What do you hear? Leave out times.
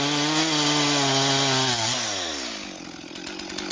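Two-stroke chainsaw running at a low idle.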